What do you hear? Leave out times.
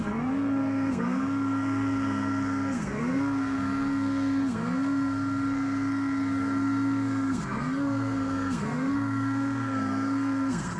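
Ski-Doo Gen 5 Turbo R snowmobile's turbocharged two-stroke engine running hard at high revs.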